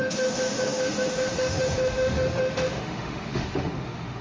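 MTR M-Train starting to pull out of a station, heard from inside the car: a rapid pulsing beep stops about two and a half seconds in, after a burst of hiss, then a knock. Low running rumble continues under it.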